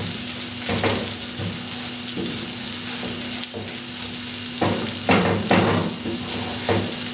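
Beef mince sizzling in oil in a non-stick frying pan while a wooden spatula stirs and scrapes it, the keema fully fried. Loudest scraping strokes come in a cluster about five seconds in and again near the end.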